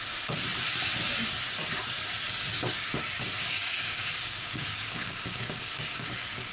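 Chicken, squash and sweet potato chunks sizzling in a non-stick wok while a wooden spatula stirs them, with irregular knocks and scrapes of the spatula against the pan.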